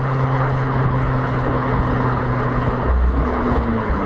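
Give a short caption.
Fiat Abarth 595's 1.4-litre turbocharged four-cylinder exhaust at motorway speed, heard from beside the tailpipe: a loud, steady drone.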